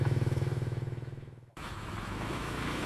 Sound effects > Vehicles
Xe Máy Vĩnh Khánh - Motorcycles 2025.01.16 14:25
Motorcycle trafic. Record use Zoom H4n Pro 2025.01.16 14:25
motor, engine, drive, motocycle